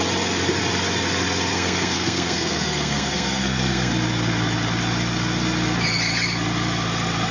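Modified UAZ off-roader's engine running steadily under load while the truck is bogged in a mud pit, tyres churning. The engine note drops slightly about two and a half seconds in, then holds steady.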